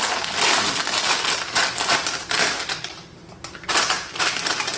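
Plastic crisp packet crinkling loudly as it is handled and turned over in the hands. The rustling eases off briefly near the middle and picks up again.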